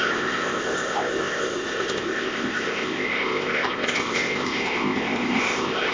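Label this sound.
potter's wheel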